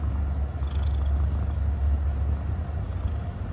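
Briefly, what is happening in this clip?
Domestic tabby cat purring steadily while being stroked on the head, a low continuous rumble: the purr of a contented cat.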